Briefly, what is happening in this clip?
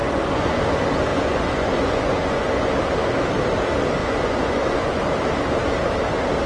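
Steady running noise of a train, even throughout, with a faint constant whine above it.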